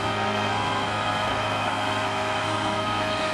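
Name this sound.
engine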